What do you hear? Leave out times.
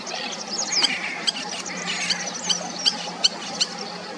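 Small birds chirping in the background: short high calls scattered throughout.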